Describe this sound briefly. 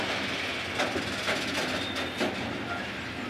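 Freight hopper wagons rolling past, their wheels clacking rhythmically over rail joints and points, with a couple of short, high-pitched wheel squeals.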